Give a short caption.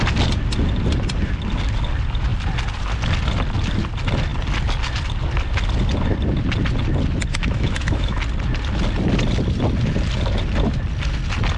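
Mountain bike being ridden over a rough trail, heard through a handlebar-mounted GoPro: a steady low rumble of wind and tyre noise with constant rattles and knocks from the bike over bumps.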